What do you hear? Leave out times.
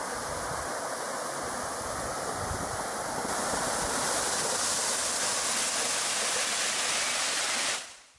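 Steady rush of water from a forest stream and waterfall.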